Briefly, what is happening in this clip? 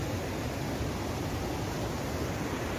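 Steady, loud rushing of a large waterfall, swollen to full force by days of rain.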